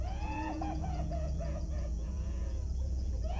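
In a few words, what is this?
rooster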